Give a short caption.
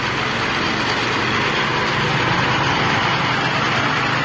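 Cashew apple separating machine running steadily, driven by a 6 HP engine that runs on kerosene or petrol, giving a continuous engine drone.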